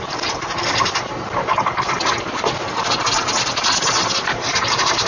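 Felt-tip marker scratching over coloring-book paper in quick, short back-and-forth strokes as an area is filled in, with a couple of sharper ticks along the way.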